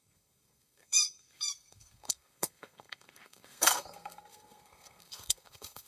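Two short, high squeaks about half a second apart as German Shepherd puppies play with toys. About three and a half seconds in comes a loud clatter as a metal bowl is knocked and rings for about two seconds, among scattered clicks and scuffs on concrete.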